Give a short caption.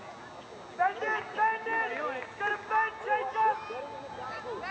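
Voices calling and shouting across an outdoor soccer pitch during play, several at once and not clearly worded. They come in bursts with quieter lulls in between.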